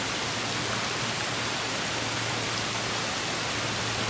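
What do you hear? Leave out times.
Steady rain falling.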